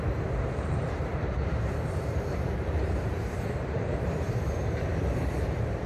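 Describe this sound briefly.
Autorack freight cars rolling across a steel truss bridge: a steady noise of wheels on rails with no let-up.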